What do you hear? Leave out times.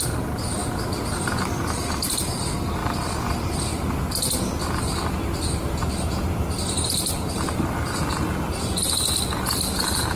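Outdoor ambience.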